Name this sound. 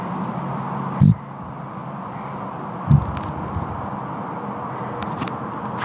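ambience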